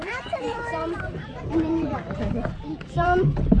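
Indistinct talking and calling by a child and adults, with a low rumble near the end.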